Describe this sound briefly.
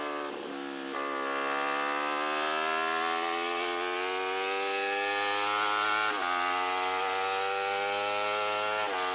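Racing motorcycle engine at high revs, heard from the bike while lapping a track.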